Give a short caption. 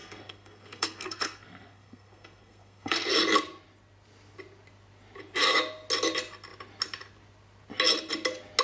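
Metal parts and a small wrench being handled: irregular bursts of scraping and clinking as threaded studs and aluminium standoffs are screwed into a milling-machine power-feed mounting bracket. A steady low hum runs underneath.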